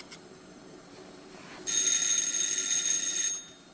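An electric doorbell rings once, a steady ring of about a second and a half starting about two seconds in.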